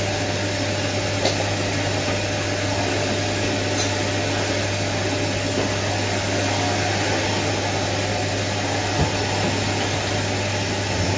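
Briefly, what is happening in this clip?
A steady low machine hum.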